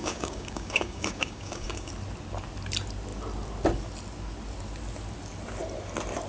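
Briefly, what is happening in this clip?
Close-miked mouth sounds of a person chewing a sushi roll: a run of soft wet clicks and smacks.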